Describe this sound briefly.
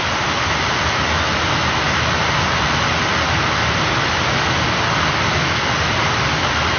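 Laptop optical drive spinning a CD at high speed while burning it: a steady whirring rush of disc and motor noise.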